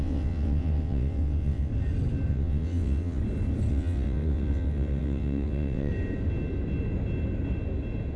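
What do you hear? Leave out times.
CN freight train rolling past at a level crossing.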